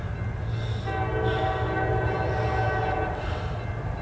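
A freight train locomotive's air horn sounds one long blast, starting about a second in and lasting about two and a half seconds. Under it is a steady low rumble from the train.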